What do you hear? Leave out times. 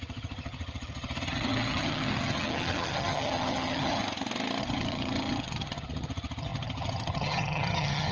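ATV engine revving hard in repeated long surges, its pitch rising and falling as the throttle is worked, while the quad climbs in and out of a muddy ditch under heavy load.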